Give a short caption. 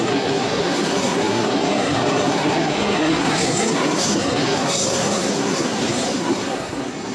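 Autorack cars of a freight train rolling past: steady wheel and car noise, with brief high squeals from the wheels now and then.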